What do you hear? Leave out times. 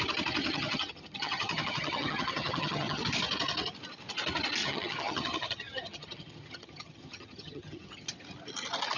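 Table-mounted jigsaw (chapaka) cutting curved fretwork shapes in a thin wooden board, its reciprocating blade buzzing in stretches and dropping away several times between cuts.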